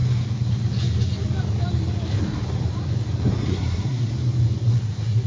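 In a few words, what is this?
vehicle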